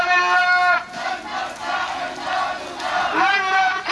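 Crowd of marchers chanting a slogan together in long, drawn-out shouts. The loud held cry breaks off about a second in, the voices fall to a lower mingled chant, and a new loud shout rises near the end.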